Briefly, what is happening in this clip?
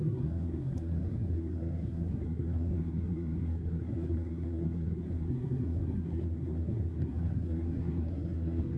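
Steady low rumble of a Boeing 737-800 in flight, its CFM56-7B engines and the airflow heard inside the passenger cabin.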